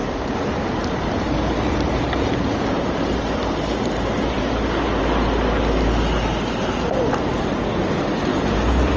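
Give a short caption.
City street ambience: a steady hum of road traffic, with a low rumble of wind on the microphone that comes and goes.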